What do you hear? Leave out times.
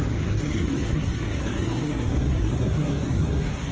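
Wind buffeting the microphone over the steady hum of a boat's motor running.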